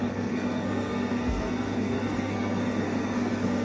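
Agaro Regency air fryer oven running on its rotisserie setting just after starting: a steady whir of its fan with a low hum. There is a soft low bump about one and a half seconds in.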